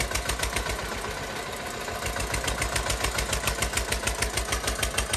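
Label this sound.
tractor engine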